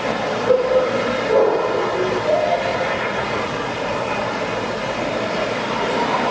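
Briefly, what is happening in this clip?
Steady, reverberant hall noise from an indoor show arena, with the murmur of a crowd.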